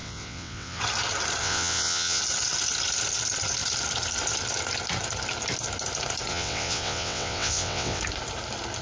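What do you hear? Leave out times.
Grated-potato kuku patty frying in hot oil in a pot.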